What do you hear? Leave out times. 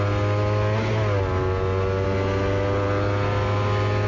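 Kawasaki Ninja 250's parallel-twin engine run hard on a race track. Its pitch climbs through the gears with quick upshifts.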